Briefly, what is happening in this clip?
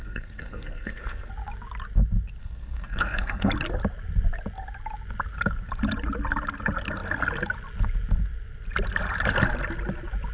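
Muffled sloshing and gurgling of seawater around a camera held just under the surface, with scattered irregular clicks and knocks.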